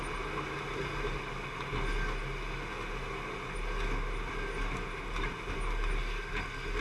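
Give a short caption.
Jeep driving off-road along a rough dirt trail: a steady low rumble from the running engine and rolling tyres, with sharp knocks and rattles from the bouncing vehicle.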